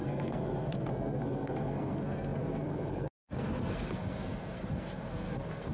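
A Gulfstar 40 sailboat's inboard diesel engine running steadily under way. About halfway through, the sound cuts out for a moment, and afterwards wind buffets the microphone over the engine.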